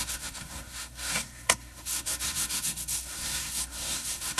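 Wet wipe rubbing across a plastic stencil in quick, repeated wiping strokes, cleaning glitter paste off it.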